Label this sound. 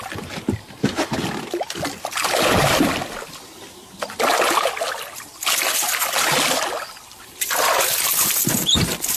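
fish splash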